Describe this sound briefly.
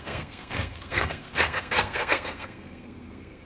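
Chef's knife slicing raw beef thinly on a wooden cutting board. It comes in runs of quick strokes, each cutting through the meat and tapping the board, with short pauses between the runs.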